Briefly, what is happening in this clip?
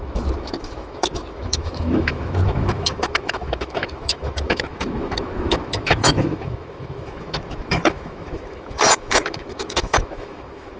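Small metal engine parts and tools clinking, tapping and scraping against a motorcycle engine's aluminium crankcase as it is assembled by hand, in irregular sharp clicks.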